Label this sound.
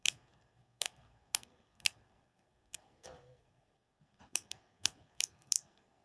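glow stick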